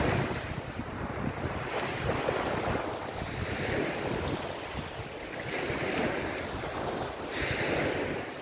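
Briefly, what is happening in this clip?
Small waves breaking and washing up a sandy beach.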